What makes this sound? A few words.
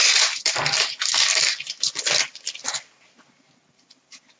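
card pack wrapper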